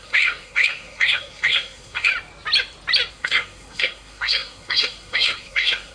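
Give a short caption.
A bird call standing in for a vulture.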